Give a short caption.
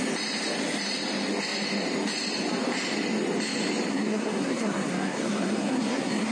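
Continuous machinery noise of a railway bogie assembly shop, with occasional metallic knocks.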